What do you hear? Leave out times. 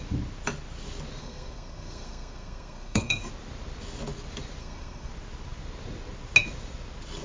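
Light clinks of glassware, each a sharp tap with a short bright ring.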